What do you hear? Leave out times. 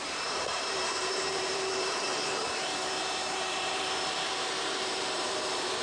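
Hoover Legacy WidePath upright vacuum with a direct-air motor, running steadily with its hose pulled out for tool use.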